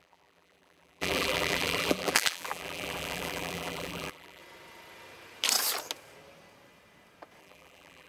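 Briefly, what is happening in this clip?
Car tyre rolling over and crushing plastic objects.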